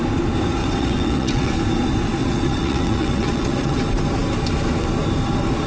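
Steady low rumble of street and traffic noise, with a few faint clicks and one sharper knock about four seconds in from utensils and plates being handled.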